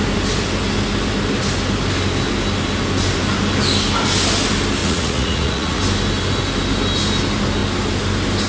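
Injection moulding machines running in a workshop: a steady low machine hum under a constant hiss, with short higher hisses every second or so. The sound fades out just before the end.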